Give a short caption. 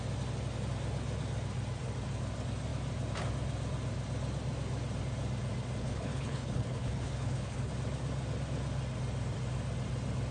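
Twin-turbocharged engine of a 1971 Chevrolet Impala convertible idling steadily, with a deep, even low end.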